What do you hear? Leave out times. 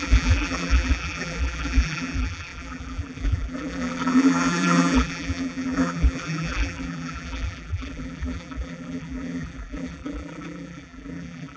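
Dirt bike engine revving up and down repeatedly while being ridden hard over rough ground, heard from the rider's helmet.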